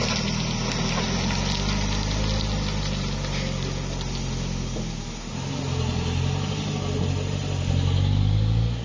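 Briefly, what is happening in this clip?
Light dump truck's diesel engine pulling hard up a slippery mud incline, its revs rising and falling under load.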